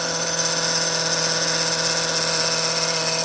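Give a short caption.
2005 Honda Odyssey 3.5-litre V6 idling with a steady, loud whine from its failing power steering pump.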